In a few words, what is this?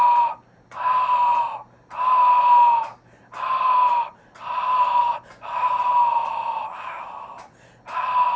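man's voice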